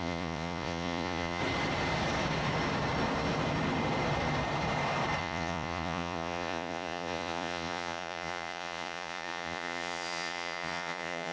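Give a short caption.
Airbus A380's four Engine Alliance GP7200 turbofans at climb power after takeoff.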